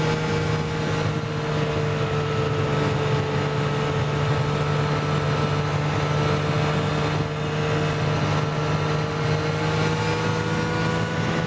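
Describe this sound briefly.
Snowmobile engine running at a steady cruising speed, heard from aboard the moving sled.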